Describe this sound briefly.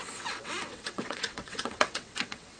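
A nut driver tightening the nuts on a cooling fan's mounting screws: scattered light clicks and scrapes of metal on metal.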